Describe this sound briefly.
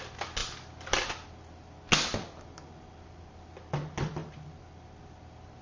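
Plastic clicks and snaps of a Nerf Maverick revolver blaster being worked by hand.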